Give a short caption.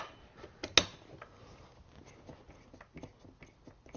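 Hex key clicking and scraping in the Allen screws of a two-stroke engine's cylinder as they are loosened by hand: scattered light metallic clicks and ticks.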